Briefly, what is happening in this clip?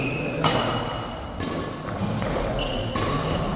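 Badminton rally.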